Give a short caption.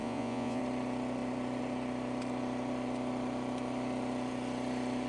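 Harbor Freight gas chipper shredder running steadily, its engine note even throughout.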